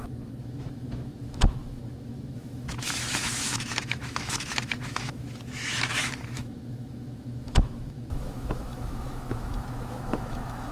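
A plastic mailbox's door opened with a sharp clack about one and a half seconds in, then paper envelopes rustling and crinkling as mail is pulled out, and the door shut with another sharp clack about seven and a half seconds in.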